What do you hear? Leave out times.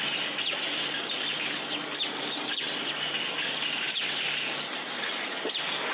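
Many short, scattered bird chirps and calls over a steady background hiss of open-air ambience.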